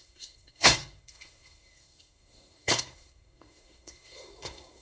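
Two short, sharp knocks about two seconds apart as the unboxed costume items and plastic mailer are handled, with faint rustling near the end.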